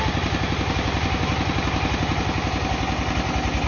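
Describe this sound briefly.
Large band sawmill running steadily as its blade rips a log lengthwise into planks, a constant engine-like drone from the machine.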